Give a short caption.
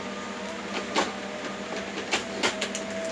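Irregular sharp plastic clicks and knocks as the hard plastic lid and body of a new Epson L565 ink-tank printer are handled, over a steady low hum.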